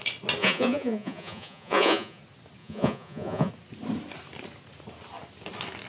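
Plates, a pot and a serving spoon clinking and knocking as food is dished out: about six sharp strikes, the loudest a little over one and a half seconds in.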